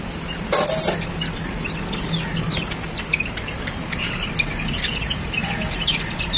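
Small birds chirping and calling in short quick notes throughout. A brief loud scraping clatter about half a second in.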